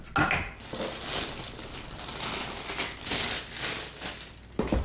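Clear plastic bag crinkling as a folded tripod is handled and unwrapped from it, with a light knock shortly after the start and another near the end.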